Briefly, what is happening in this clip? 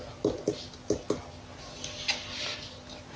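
Plastic jar of gold glitter tapped and shaken to pour glitter into a paper shaker card: a run of light clicks and taps.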